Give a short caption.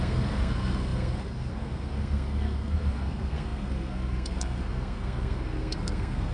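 Supercar engines idling: a steady low rumble over a broad wash of outdoor noise, with a few faint clicks late on.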